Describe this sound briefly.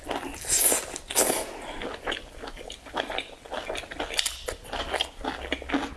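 Chewing and biting into a folded flatbread stuffed with cabbage and mushrooms: rapid, crackly wet mouth sounds that come thick and fast.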